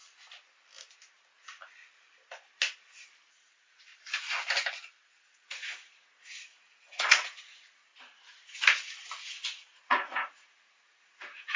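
Handling noises of a wooden table frame and a canvas folding bag: fabric rustling and scuffing broken up by short, sharp clicks and knocks of wood and fittings, a few of them loud.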